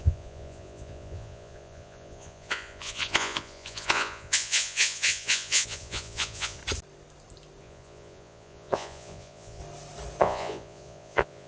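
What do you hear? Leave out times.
Chef's knife cutting vegetables on a wooden cutting board: single sharp knocks of the blade on the board and two longer runs of quick chopping strokes, with a faint steady hum beneath.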